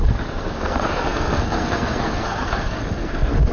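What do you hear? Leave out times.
Wind buffeting the microphone in gusts as a skier runs down a groomed piste, over the steady hiss and scrape of skis sliding on the snow.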